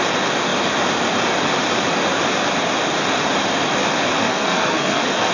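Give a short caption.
South Umpqua Falls: river water rushing over wide, sloping bedrock ledges into a pool.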